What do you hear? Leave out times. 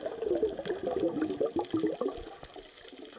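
Water sounds picked up by a camera held underwater.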